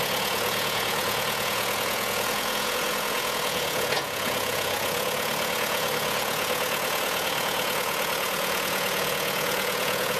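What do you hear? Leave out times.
John Deere 2650 tractor's four-cylinder diesel engine running steadily as the tractor moves and lifts a front-loader grab of logs.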